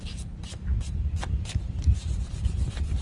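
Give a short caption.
Hand sanding on the metal bell of an old steam whistle.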